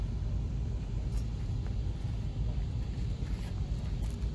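A steady low rumble with a few faint knocks and shuffling as the speakers change places at the lectern.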